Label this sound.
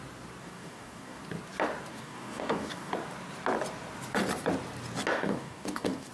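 knife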